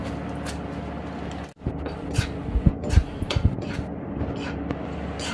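A metal spoon clinking and scraping in an iron kadai while stirring broken cashews frying in ghee: a scatter of short clicks over a steady low hum.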